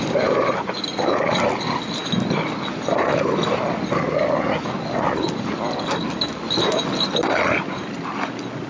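Dog giving several short whines and barks a second or two apart, agitated by a person lying in the snow flapping out a snow angel.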